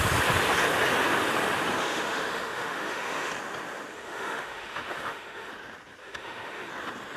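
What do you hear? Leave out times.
Wind rushing over the microphone and skis sliding and scraping on packed, groomed snow on a downhill run. It is loudest.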